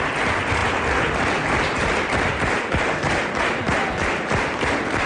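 Studio audience applauding: a dense, steady wash of many people clapping.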